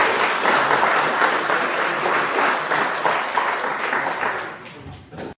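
Audience applauding, a dense patter of many hands clapping that tapers off near the end and then cuts off suddenly.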